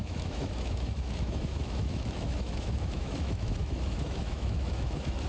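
Steady road and wind noise of a car driving at highway speed: a constant low rumble with a hiss over it.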